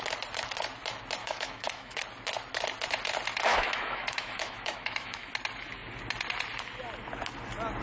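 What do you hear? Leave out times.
Gunfire in a firefight: dozens of sharp shots at irregular intervals, sometimes in quick runs.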